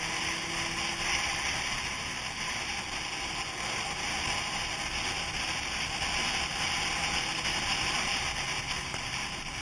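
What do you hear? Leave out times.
Sport motorcycle riding at road speed, its engine under a steady rush of wind noise.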